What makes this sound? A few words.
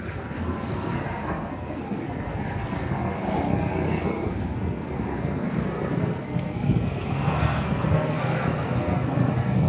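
bus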